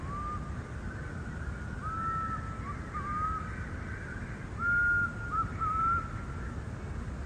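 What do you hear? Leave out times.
A person whistling a slow tune.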